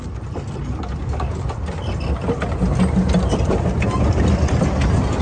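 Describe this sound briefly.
Narrow-gauge steam locomotive and its carriages passing close by, the wheels and running gear rumbling and clanking on the rails.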